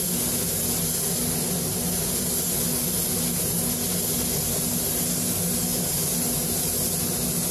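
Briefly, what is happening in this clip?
Air-fed paint spray gun hissing steadily while spraying red paint.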